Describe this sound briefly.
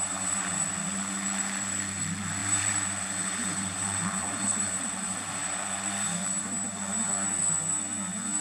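The two Turbomeca Astazou turboprop engines of an FMA IA-58 Pucará running with the aircraft standing still: a steady high turbine whine over the wavering drone of both propellers.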